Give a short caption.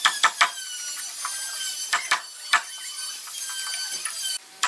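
Wooden mallet striking a wooden-handled chisel, chopping a mortise into a hardwood bed board: sharp knocks in quick, irregular clusters.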